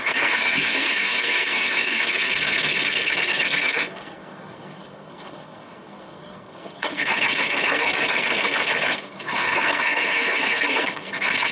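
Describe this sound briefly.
3D-printed steel-bronze branding-iron head rubbed back and forth by hand on flat sandpaper, about 240 grit, to smooth its rough face.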